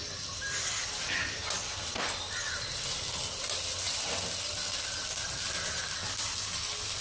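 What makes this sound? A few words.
frying oil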